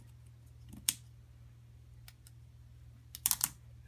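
Plastic shrink-wrap on a hardcover sketchbook being slit and picked at with a craft knife: small crinkly clicks, one sharp click about a second in and a quick cluster of clicks near the end.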